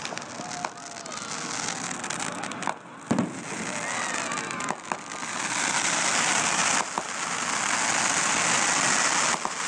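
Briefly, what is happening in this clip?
Fireworks display.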